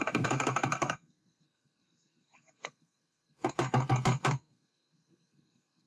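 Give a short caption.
A spoon stirring thick brownie batter by hand in a stainless steel mixing bowl, the bowl clattering with rapid clicks.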